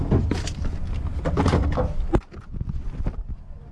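Handling noise from an action camera being picked up and moved about: rubbing and rustling with irregular knocks, the sharpest around the middle.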